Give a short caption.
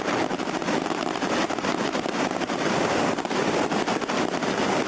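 Fireworks crackling.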